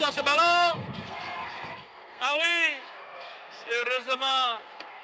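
Live football match commentary: a man's voice calling out in a few drawn-out exclamations, with stadium crowd noise underneath.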